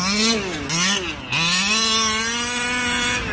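Radio-controlled short-course truck driving, its motor whine rising and falling with quick bursts of throttle. It then climbs and holds a steady pitch for about a second and a half before dropping away near the end.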